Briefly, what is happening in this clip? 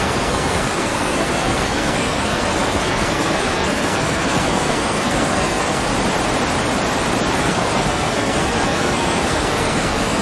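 Steady rushing water, like a stream or waterfall, running at an even level without change. It is a continuous water-sound bed rather than the sound of the animals shown.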